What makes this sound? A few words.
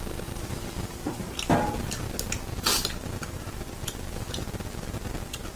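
frying meat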